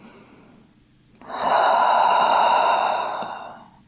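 A woman's long, audible sighing exhale, about two seconds long, that starts about one and a half seconds in, swells quickly and fades away.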